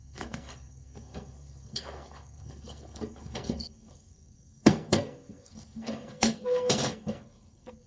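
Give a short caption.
Winnerwell Nomad Large metal tent wood stove being handled: its fold-out side racks clatter as they are folded and the stove is tipped and moved, giving an irregular run of metal clanks, rattles and knocks.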